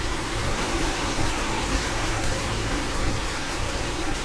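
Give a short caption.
Atmospheric opening of a recorded instrumental track.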